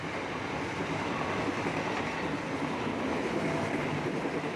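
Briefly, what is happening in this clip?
Passenger coaches of an express train passing close by at speed: a loud, steady rush of wheel and rail noise.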